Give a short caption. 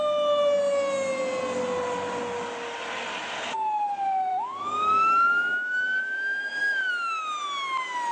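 Fire truck siren wailing.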